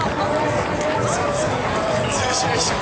ish, South Africa - Pipe Dreams Burn
Inner perimeter perspective of the burning oif the art piece Pipe Dreams at 2019 Afrikaburn. Recorded in ambisonic B Format on a Twirling 720 Lite mic and Samsung S9 android smartphone
1 April 2019, 20:36